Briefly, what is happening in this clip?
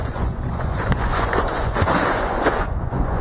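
Wind buffeting the microphone.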